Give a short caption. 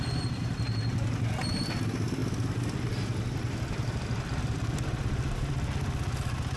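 Motorcycle engine running while riding, heard close up from the rider's seat.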